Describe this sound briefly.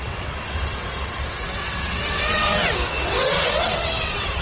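X220S FPV racing quadcopter's motors and propellers whining as it flies past.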